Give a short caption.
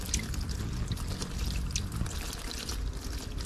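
Water running and trickling in a small garden stream, a steady flow throughout.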